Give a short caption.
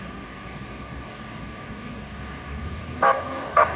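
Street traffic running steadily.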